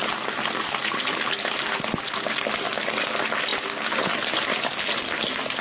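Hot oil sizzling and crackling steadily as balls of boiled egg coated in ground pork deep-fry in a pan, with a few sharper pops.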